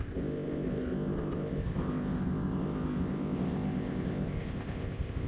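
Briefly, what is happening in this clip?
Yamaha R1's inline-four engine accelerating hard in full-power mode.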